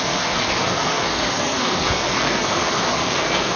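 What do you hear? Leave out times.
Torrential rain pouring down in a loud, steady hiss.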